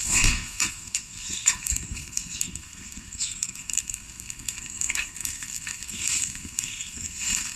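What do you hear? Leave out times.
A wood fire crackles faintly in a small steel stove made from a helium tank.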